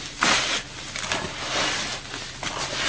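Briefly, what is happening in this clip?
Hands crushing, squeezing and raking sand-cement mix in a plastic tub, the mix going from dry powder to damp gritty clumps.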